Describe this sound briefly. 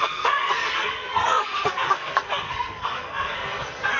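People snickering and laughing, with many short high-pitched squeals running through it.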